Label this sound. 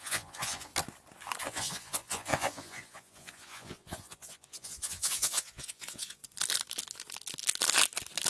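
foil wrapper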